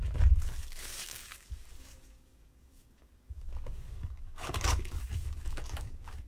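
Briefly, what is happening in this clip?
Trading card pack wrappers being torn open and crinkled in repeated bursts.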